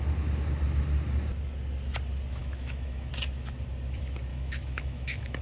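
Outdoor background sound: a steady low rumble that eases about one and a half seconds in, with scattered short, high chirps and light clicks.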